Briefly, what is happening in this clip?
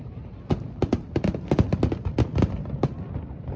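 Fireworks display: aerial shells bursting in quick succession, many sharp bangs and crackles overlapping.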